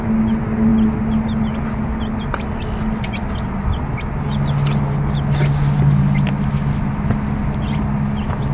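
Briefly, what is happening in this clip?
Mother hen clucking low to her six-day-old chicks, with the chicks' short faint high peeps and light pecking and scratching in wood shavings.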